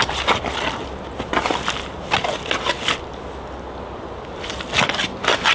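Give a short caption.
Spade chopping and stabbing into a pile of dry, crumbly clay soil, breaking it up: a run of sharp crunching strikes.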